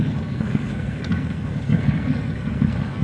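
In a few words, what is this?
boat engine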